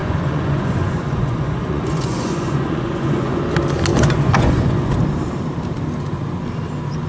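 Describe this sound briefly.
Car driving slowly, heard from inside the cabin: a steady low engine and road hum.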